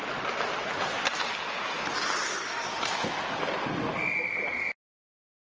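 Ice hockey practice: skate blades scraping the ice and sticks and pucks clacking, with sharp knocks against the boards, echoing in a large rink hall. A steady high tone sounds briefly about three and a half seconds in, and the sound cuts off suddenly about four and a half seconds in.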